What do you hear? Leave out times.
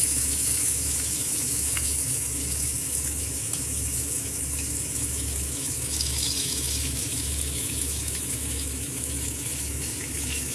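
Wagyu New York strip steak searing in oil with whole garlic cloves in a nonstick pan, a steady sizzle.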